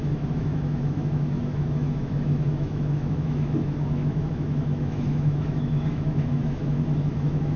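Room tone: a steady low hum that holds at one level throughout, with no speech.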